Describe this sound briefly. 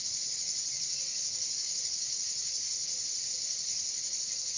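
Steady high-pitched chirring of insects.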